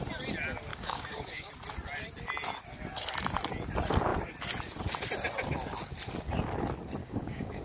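Footsteps crunching irregularly on railroad track ballast, with faint voices behind.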